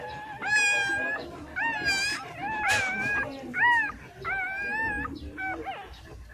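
Newborn puppies crying: a string of short, high-pitched squeals that rise then fall, about one or two a second.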